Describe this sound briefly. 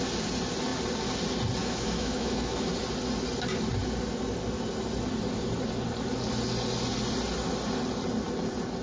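Hot oil sizzling steadily as a sweet potato puri deep-fries in a kadai, with a few short clicks of the metal wire skimmer against the pan.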